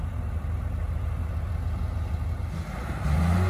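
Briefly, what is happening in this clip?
Diesel engines of two crawler bulldozers, one a Komatsu D58E, labouring under load as they push soil. The low engine drone rises and falls with the load.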